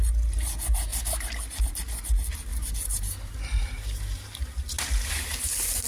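Knife cutting and scraping through the skin and belly flesh of an African lungfish in quick, rasping strokes, over an uneven low rumble. A sharp crack about five seconds in is followed by a brief loud hiss.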